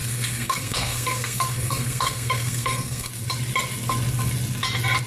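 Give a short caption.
Chopped garlic and onion sautéing in oil in a stainless steel wok, with a steady sizzle. A metal spoon stirs and scrapes, giving frequent sharp, ringing clinks against the wok. A steady low hum runs underneath.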